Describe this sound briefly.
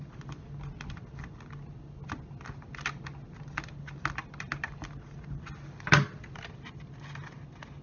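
Scattered light clicks and taps of thin plastic soda-bottle pieces being handled and pressed together during gluing.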